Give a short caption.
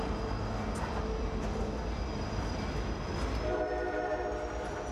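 Freight train's covered hopper cars rolling past close by, a steady rumble with wheel-on-rail clatter.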